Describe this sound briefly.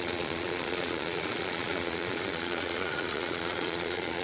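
A tracked rice carrier's engine running steadily at a distance.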